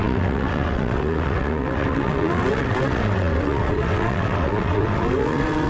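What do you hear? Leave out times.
Yamaha snowmobile engine running hard, its pitch climbing and falling over and over as the throttle is opened and eased.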